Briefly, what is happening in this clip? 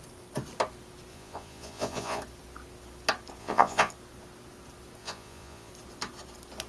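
Irregular light clicks and small knocks of a Saturn S-series door lock cylinder being wiggled off its blue plastic arm.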